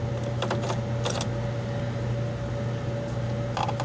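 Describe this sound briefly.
Light clicks and taps of metal and plastic as a video card and its copper heat-pipe heatsink are worked loose inside a Dell XPS laptop.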